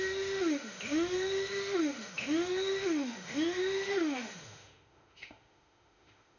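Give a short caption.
Electric blade coffee grinder run in about six short pulses, regrinding coffee. Its motor whines up and drops back in pitch with each press.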